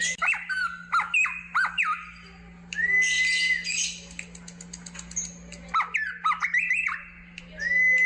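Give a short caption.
A caged cucak pantai singing. It gives quick phrases of whistled notes that sweep up and down.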